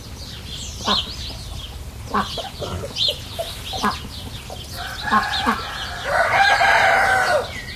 farm rooster duck birds 210410 0063
recording at a farm with lots of animals